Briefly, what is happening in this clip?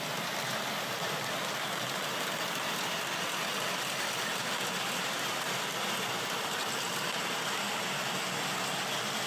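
OO gauge model trains running on the layout's track: a steady whir of motors and wheels on the rails with faint scattered clicking.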